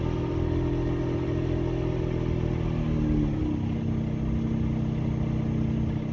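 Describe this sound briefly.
Vauxhall Corsa B engine heard at the tailpipe through an aftermarket stainless steel exhaust tip.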